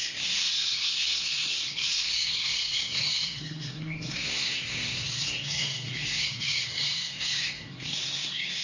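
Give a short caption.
A roomful of caged birds, parakeets and other parrots among them, chattering and chirping all at once: a dense, unbroken high-pitched twittering with scattered squawks.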